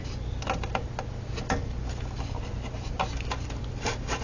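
Scattered light clicks and taps of metal alligator-clip test leads being unclipped from a capacitor and handled, about half a dozen over a few seconds, over a faint low hum.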